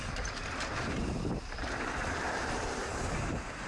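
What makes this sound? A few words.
wind noise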